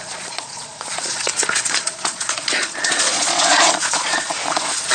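Six-week-old puppies snuffling and shuffling on a fabric blanket while being petted: soft rustling with many small clicks, the rustling swelling briefly past the middle.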